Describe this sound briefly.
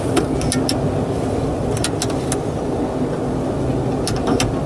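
Plastic switches on a truck cab's overhead dome light clicking as the lamps are switched on and off: about a dozen sharp clicks in small groups. Under them is the steady hum of a busy exhibition hall.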